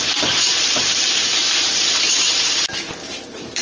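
Shrimp sizzling in hot butter in a stainless steel frying pan, with a few light clicks of a utensil against the pan. The sizzle drops off sharply a little under three seconds in.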